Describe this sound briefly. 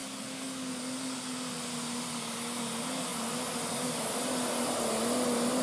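Case IH Magnum super stock pulling tractor's diesel engine running flat out under load as it pulls the sled.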